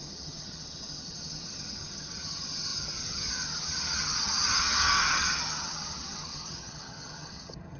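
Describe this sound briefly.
Zip-line trolley running down the steel cable.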